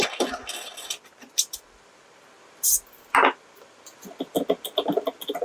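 Hand-pumped hydraulic knockout punch working through an aluminum rib: scattered light clicks and knocks from the pump and punch. Two short, louder sounds come about two and a half and three seconds in, and a run of light clicks follows near the end.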